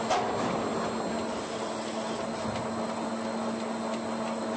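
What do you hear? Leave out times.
Wood-processing machinery running steadily: a loud mechanical clatter and rumble with a steady hum and scattered knocks of timber.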